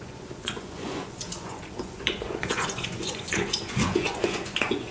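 Close-miked chewing of a mouthful of hot shrimp and grits: soft wet mouth clicks and smacks at irregular intervals, more frequent from about two seconds in.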